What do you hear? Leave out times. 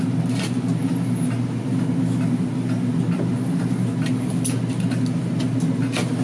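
Scattered light clicks and knocks of plastic tape reels being handled and seated onto a reel-to-reel deck's hubs, over a steady low hum.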